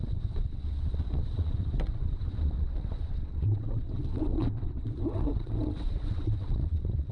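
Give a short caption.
Wind buffeting the microphone on a foiling sailing dinghy, with water splashing and slapping against the hull as the boat slows almost to a stop after a spin-out. A faint steady high whine runs underneath.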